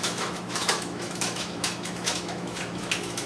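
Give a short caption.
Parchment paper crinkling as hands press it down onto a pan of layered bar filling topped with chopped pistachios, packing it down. The sound is a dense, irregular run of crinkles, crackles and crunches.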